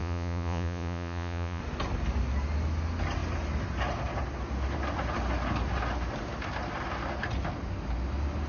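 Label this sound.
diesel engine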